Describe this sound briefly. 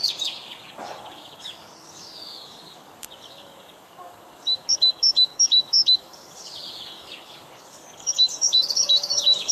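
Birds chirping and singing.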